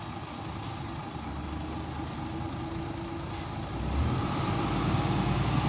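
City bus engine running, a low steady rumble that grows louder about three and a half seconds in as the bus comes closer.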